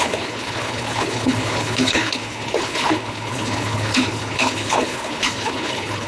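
Perforated steel spoon scraping and clicking irregularly against a metal pot while stirring chicken and potatoes frying in thick masala, with a soft sizzle underneath and a steady low hum. The pan is on low to medium heat at the kosha stage, where the meat is cooked down until the oil separates.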